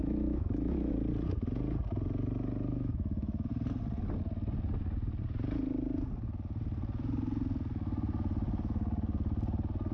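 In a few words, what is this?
dirt bike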